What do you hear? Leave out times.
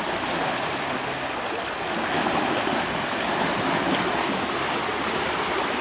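Swollen, fast-flowing floodwater rushing steadily under a footbridge.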